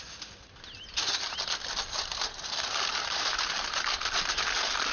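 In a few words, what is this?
rustling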